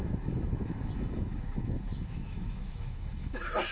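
Low, uneven rumble of a slowly moving car with wind at the window, easing off gradually. A brief, higher-pitched sound comes just before the end.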